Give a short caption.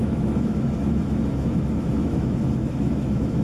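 Steady rumble of a railway passenger coach running at speed, heard from inside the carriage.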